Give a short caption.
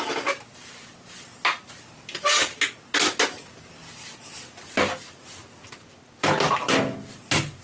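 Kitchen cleaning sounds: irregular knocks, clatters and rubbing of things being moved, wiped and put away, with drawer or cupboard sounds. They come as scattered bursts.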